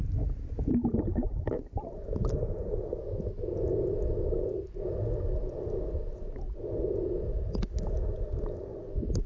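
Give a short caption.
Muffled underwater sound from a camera held below the surface.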